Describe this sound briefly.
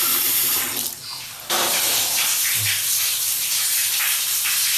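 Water running steadily from a tap into a stainless steel sink, splashing over a baby monkey being scrubbed by hand.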